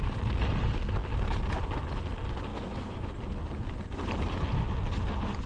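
Wind rumbling on the microphone and mountain bike tyres rolling fast over loose gravel and packed dirt, with scattered clicks and rattles from stones and the bike.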